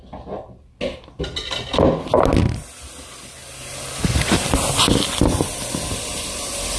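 Kitchen clatter: a quick run of knocks and bumps of handled dishes and containers, the loudest about two seconds in, then a steady hiss that sets in about two and a half seconds in and slowly grows, with a few more knocks over it.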